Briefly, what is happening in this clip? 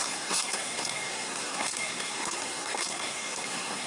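Screwdriver driving screws into a plastic dashboard trim panel.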